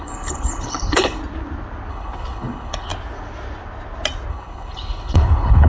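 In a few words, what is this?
miter saw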